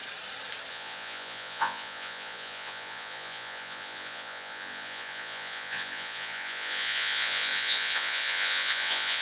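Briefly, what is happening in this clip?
Malanga fritters frying in shallow oil in a nonstick pan: a steady hiss of sizzling oil with a few light clicks of a fork against the pan.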